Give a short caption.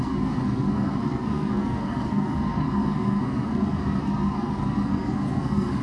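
Steady mechanical drone of a running motor, with a constant low hum and a thin high whine above it.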